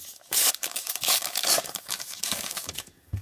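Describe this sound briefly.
Wrapper of a 2018 Topps Gypsy Queen baseball card pack crinkling and being torn open by hand.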